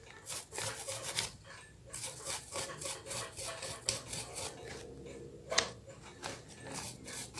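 Toothbrush bristles scrubbing a steel watch case and its lugs, in quick bursts of short scratchy strokes with brief pauses, and one sharp click a little after five and a half seconds in.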